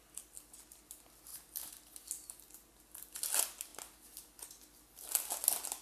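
Foil wrapper of a Topps baseball card pack crinkling and tearing as it is pulled open by hand. Light rustling gives way to two louder spells of crackling, one about halfway through and one near the end.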